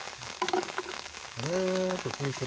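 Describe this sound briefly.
Steady patter of rain falling on vegetation and water.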